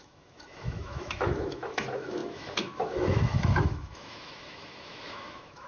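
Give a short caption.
Clicks and knocks of metal parts being handled as a lathe collet chuck is clamped, with rustling handling noise.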